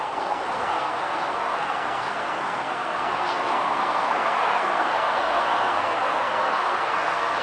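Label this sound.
ambient noise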